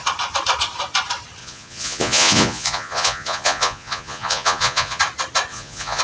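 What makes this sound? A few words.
table saw fence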